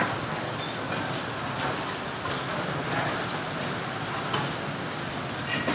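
Hot oil sizzling and crackling steadily as a wok full of small balls deep-fries, with a thin high whistle coming and going over it in the first few seconds and a couple of louder pops near the end.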